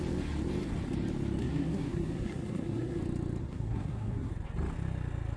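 Benelli TNT 300 parallel-twin engine with an aftermarket Akrapovic exhaust running loudly under way, its pitch rising and falling with the throttle, then easing off about three and a half seconds in as the bike slows, with a brief knock near the end.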